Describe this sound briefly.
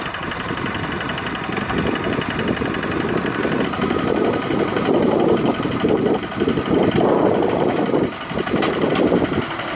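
Single-cylinder diesel engine of a two-wheel walking tractor running steadily as its cage wheels churn through a flooded rice paddy.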